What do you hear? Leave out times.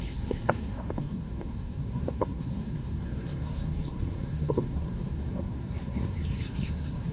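Plastic cups and foil food trays being handled on a metal tray.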